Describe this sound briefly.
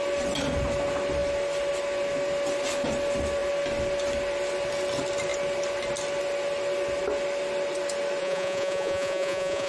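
A steady machine hum at one fixed pitch.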